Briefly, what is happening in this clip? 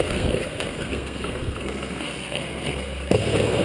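Hockey skate blades scraping and carving the ice, with wind rushing over a helmet-mounted camera.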